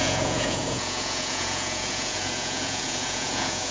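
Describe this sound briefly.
CNC plasma cutter torch cutting 1.5 mm steel sheet: a loud, steady hiss of the arc and its air jet.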